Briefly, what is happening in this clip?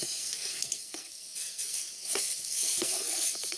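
Steady high-pitched hiss with a fine, even pulsing to it, and scattered light clicks and knocks.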